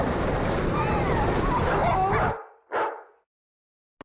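Rush of wind and water on an action-camera microphone as a tube is towed fast over a lake, with girls laughing and squealing over it. The sound drops away about two and a half seconds in, with one short burst just after, then silence.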